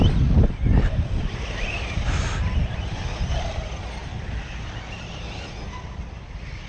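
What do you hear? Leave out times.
RC cars racing on a dirt track: a few faint rising and falling motor whines over a steady low rumble.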